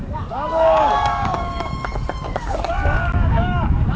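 Footballers shouting and calling to one another across the pitch during play, several voices overlapping, loudest about a second in and again near the three-second mark, with a few sharp knocks in between. Wind rumbles on the microphone throughout.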